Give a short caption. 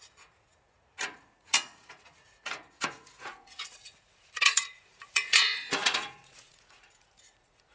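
Laser-cut aluminium panels and legs of a flat-pack ROAM Grill fire box clinking, rattling and knocking as the legs are slotted into holes in its sides. The knocks come irregularly, some with a short metallic ring.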